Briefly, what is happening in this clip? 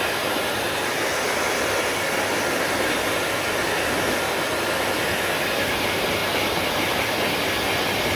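Hand-held hair dryer running steadily, a constant rush of blown air with a faint low hum, directed at damp hair.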